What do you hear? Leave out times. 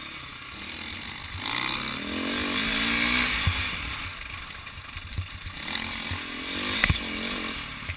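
Enduro dirt bike's engine heard from a camera mounted on the bike, revving up and down with the throttle and gear changes over rough ground.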